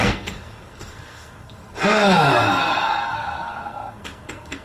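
A short, sharp knock as the plastic water-fill hatch is set down, then about two seconds later a man's long breathy sigh whose voiced tone falls in pitch and fades away.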